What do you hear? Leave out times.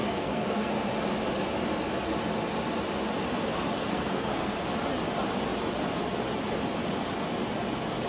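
Automatic spiral paper tube winding machine running with a steady mechanical noise as it forms a continuous paper core.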